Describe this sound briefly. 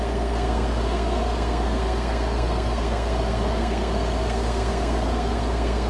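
Steady, unchanging low mechanical hum with hiss.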